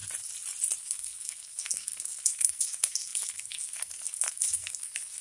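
Fried rice sizzling in a hot wok while a metal spatula stirs it, with frequent short, irregular scrapes and clicks.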